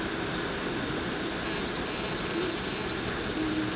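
An insect chirping in rapid high-pitched pulses, starting about one and a half seconds in and trailing off near the end, over a steady hiss.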